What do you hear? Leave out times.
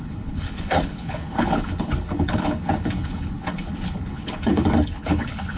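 Dishes and utensils knocking and clinking at a small camper van sink.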